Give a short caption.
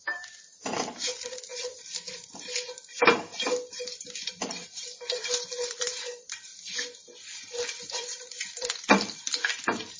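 Cumin seeds sizzling in hot mustard oil in a non-stick pan while a spatula stirs them, scraping and knocking against the pan.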